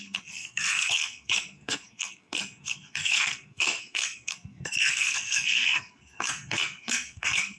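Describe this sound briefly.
Metal spoon stirring a dry flour and cornflour coating in a stainless steel plate.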